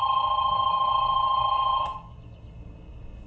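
Landline telephone ringing once for about two seconds, then cutting off. A faint low hum carries on after it, and a few sharp clicks come near the end as the answering machine picks up.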